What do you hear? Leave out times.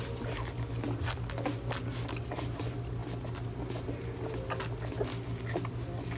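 Twelve-day-old Rottweiler puppies suckling at their mother's teats: irregular small wet clicks and smacks from their mouths over a steady low hum.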